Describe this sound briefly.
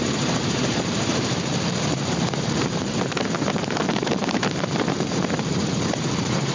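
Helicopter engine and rotor noise heard from inside the cabin in flight: a loud, steady drone.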